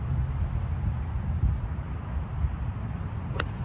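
A single sharp click near the end as a golf iron strikes the ball off the tee, cleanly struck ('pured'), over a steady low background rumble.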